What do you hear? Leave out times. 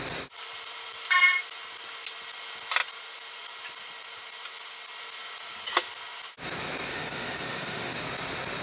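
Low, steady room hiss.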